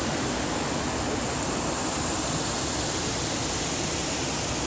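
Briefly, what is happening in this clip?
Shallow river rushing steadily over rocks, a constant even hiss of moving water.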